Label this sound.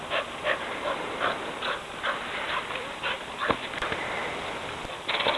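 dog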